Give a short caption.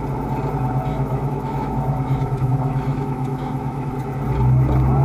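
New Holland T6080 tractor's six-cylinder diesel engine running steadily, heard from inside the cab.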